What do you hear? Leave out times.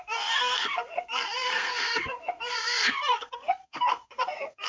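Infant crying in a long run of repeated wails with short breaths between them, some of the cries quavering.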